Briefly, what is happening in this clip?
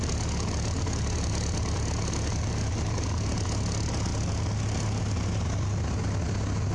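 Piper Warrior II's four-cylinder Lycoming engine running at low power with a steady low hum and rushing air, heard inside the cockpit through the landing flare and rollout.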